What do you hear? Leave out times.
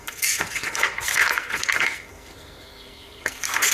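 Packaging and parts being unpacked by hand: irregular rustling, crinkling and tearing, mixed with small clicks and knocks as pieces are handled and set down.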